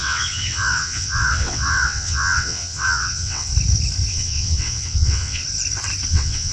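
A bird calling in a quick series, about two short calls a second, stopping about three seconds in, over a steady high drone of insects. A few low rumbles and thuds come through later.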